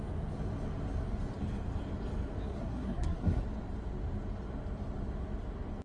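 Steady low road rumble of the Rialta motorhome driving, with a brief thump about three and a half seconds in. The sound cuts out for an instant near the end.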